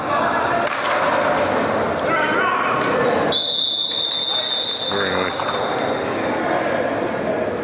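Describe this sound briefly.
Players shouting on an indoor turf field, with a few sharp thumps.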